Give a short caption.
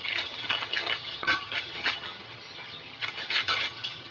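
Irregular metallic clinks and knocks as a steel tank made from an old LPG cylinder is handled by its welded handle and moved onto its metal stand.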